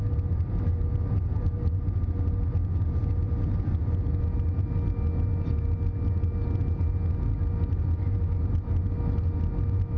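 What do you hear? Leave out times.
Airbus A320 cabin noise on the descent to landing: a steady low rumble of the jet engines and airflow.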